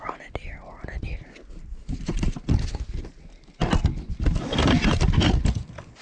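Hushed whispering between hunters, broken by a few sharp clicks and rustles of handling.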